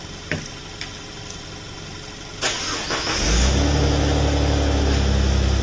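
A motor starts with a sudden hiss, then runs with a steady low hum for about three seconds before its pitch sags and it stops. A few faint clicks come before it.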